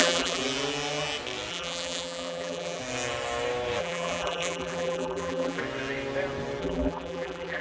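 Two-stroke Lambretta scooter engines at full throttle as two tuned scooters accelerate hard side by side down a drag strip, loudest at the very start.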